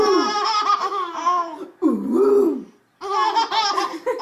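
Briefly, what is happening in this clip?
Twin baby girls laughing hard, long belly laughs in four runs broken by brief pauses.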